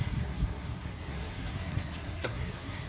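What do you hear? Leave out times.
Steady low rumble of road traffic, with a few faint sharp clicks scattered through.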